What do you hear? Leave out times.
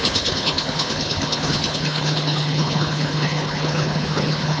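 1934 Packard Eight's straight-eight engine idling with a steady, grumbly exhaust note, slowly getting quieter.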